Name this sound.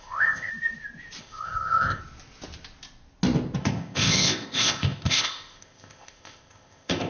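power drill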